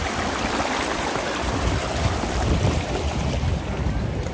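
Shallow river water rushing around stepping stones, a steady wash of running water, with wind buffeting the microphone.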